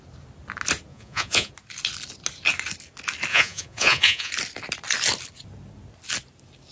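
Pink glitter slime being peeled and pulled out of a plastic heart-shaped tub: two sharp clicks about half a second in, then a run of sticky crackling and tearing sounds as the slime comes away from the plastic.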